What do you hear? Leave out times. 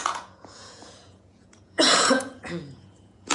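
Handling noises of makeup: compacts, a bronzer and brushes being picked up, opened and set down, a scatter of short soft rustles and taps.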